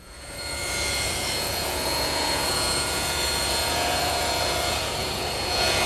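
Table saw motor starting up, spinning up over about a second, then running steadily with a constant whine.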